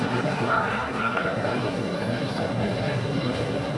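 A steady rumble from a Boeing 767 airliner's jet engines as it taxis in, muffled by the window glass, under indistinct voices in a crowded space.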